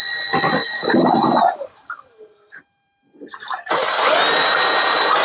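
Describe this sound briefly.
Power drill spinning a screw-thread mixer attachment in a bucket of water, the motor whining over churning water.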